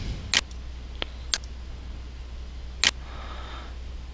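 Computer mouse button clicking: five short, sharp clicks spaced irregularly, one of them faint, over a low steady hum.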